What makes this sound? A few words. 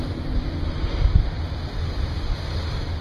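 air noise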